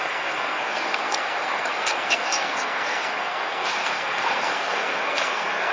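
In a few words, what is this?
ambience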